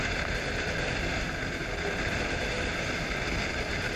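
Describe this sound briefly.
Rigid inflatable boat running at speed on open sea: steady engine noise mixed with wind and rushing water.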